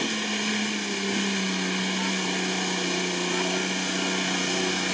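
UAZ 4x4's engine running at steady revs under load as it drives through deep swamp mud, the note dipping slightly at the start and then holding steady.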